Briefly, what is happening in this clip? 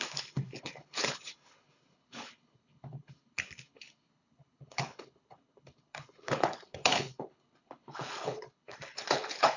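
Cardboard trading-card box and its packs being torn open and handled by hand: irregular bursts of tearing cardboard and crinkling wrappers, with short pauses between.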